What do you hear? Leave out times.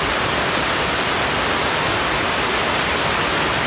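Bousra Waterfall's cascade: a steady rush of water pouring over the falls and rocks.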